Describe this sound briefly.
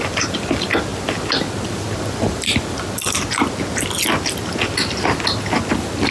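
Close-miked chewing of raw sashimi: faint wet mouth clicks and smacks.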